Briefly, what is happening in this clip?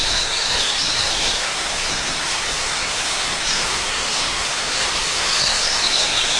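Steady rushing of water.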